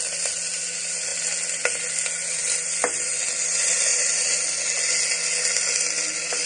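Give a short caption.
Wet, soaked rice sizzling as it is dropped by hand into hot ghee in a pressure cooker: a steady hiss, with a couple of faint clicks.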